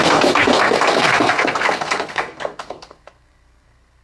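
Audience applause, many hands clapping at once, fading away a little over three seconds in.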